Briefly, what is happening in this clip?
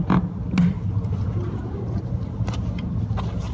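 Utility knife cutting and scraping along the gray outer jacket of armored TECK cable.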